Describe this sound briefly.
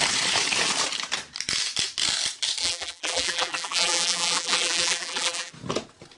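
Clear plastic shrink wrap crinkling and crackling as it is peeled off a hard plastic cupcake-shaped toy capsule.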